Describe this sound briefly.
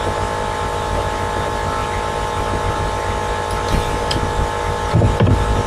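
Steady electrical hum with a faint fixed whine, the background noise of a home voice recording.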